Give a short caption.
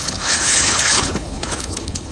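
Rustling and crinkling of packing material and plastic plug trays being handled out of a shipping box, with scattered light clicks.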